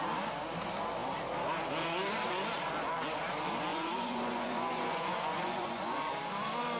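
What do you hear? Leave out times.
Several large-scale RC off-road buggies racing together, their small two-stroke petrol engines revving up and down in overlapping, constantly changing whines.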